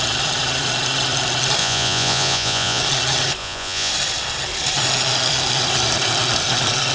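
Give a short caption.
Wood lathe running with a turning gouge cutting the outside of a claret ash bowl blank: a steady hiss of cutting over a low hum, with a few brief breaks.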